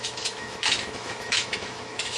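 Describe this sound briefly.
Metal clicking and scraping of screws and a screwdriver against a computer power supply's sheet-steel housing and case plate: irregular sharp clicks.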